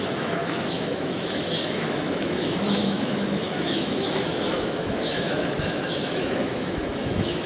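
A small bird chirping over and over, about once a second, above a steady background hum; a few low knocks come near the end.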